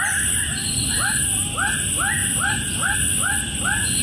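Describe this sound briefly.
Evening outdoor ambience with a steady high-pitched insect drone. Over it, some animal gives rapid runs of short, falling chirps again and again, with a low rumble now and then.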